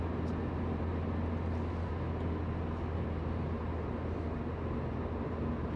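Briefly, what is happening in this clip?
A car cruising on a highway, heard from inside the cabin.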